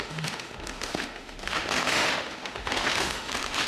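Black plastic mailing bag crinkling and crackling in uneven bursts as hands grip it and pull it open.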